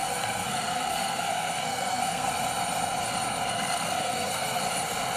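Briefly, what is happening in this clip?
Small gas turbine of a radio-controlled model jet running with a steady high whine.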